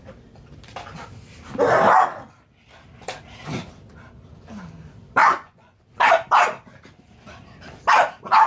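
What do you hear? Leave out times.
Boston terrier barking at a remote-control toy car.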